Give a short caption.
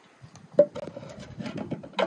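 Scattered knocks and clicks of utensils on a wooden table.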